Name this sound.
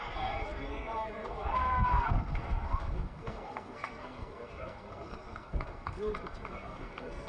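baseball impact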